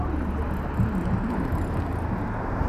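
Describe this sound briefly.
Wind and road noise of a moving e-scooter ride in city traffic.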